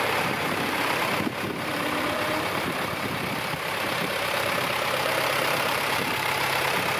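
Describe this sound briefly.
Cattle mooing again and again.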